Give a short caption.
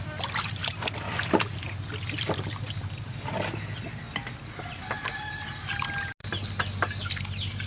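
Water trickling and splashing as raw plucked quail are rinsed and rubbed by hand in a metal basin of water, with many small splashes. Chickens cluck a few times in the background.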